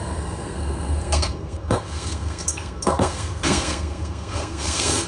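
A couple of sharp knocks, about two and three seconds in, with rustling as a metal-framed lift-up bunk bed and its mattress are handled, over a low steady hum.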